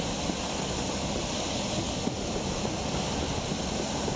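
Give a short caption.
Diesel locomotives running along the line: engine rumble, wheels on rail and wind rush past an open window.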